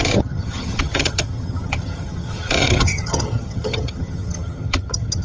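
Light clicks and knocks of a cup and small utensils being handled, a few scattered taps with a longer scratchy sound about two and a half seconds in, over a steady low rumble.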